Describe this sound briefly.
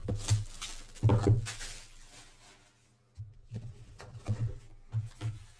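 A cardboard jersey box and a clear plastic jersey display box being handled and opened: a series of knocks and bumps.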